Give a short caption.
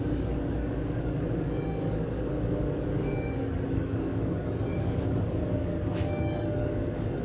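Steady low rumble and hum of a 350 fpm Westinghouse traction elevator car running down its hoistway, heard from inside the car.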